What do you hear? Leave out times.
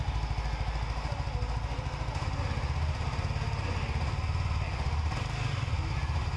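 Yezdi Scrambler's single-cylinder, dual-exhaust engine running with a deep, steady exhaust note.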